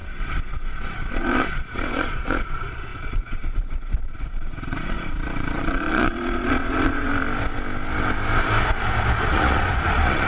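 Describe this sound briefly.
Honda CRF250R dirt bike's four-stroke single-cylinder engine being ridden hard, revving up and easing off again and again, with frequent knocks and rattles from the bike over the rough track.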